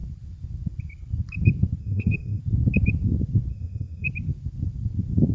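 Quail calling in five quick, high-pitched double notes, spaced a half second to a second apart, over a louder low rumble of wind buffeting the microphone.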